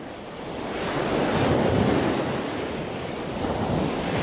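A steady rushing noise that fades in from silence and swells twice, about one and a half seconds in and again near the end, in the manner of surf washing in.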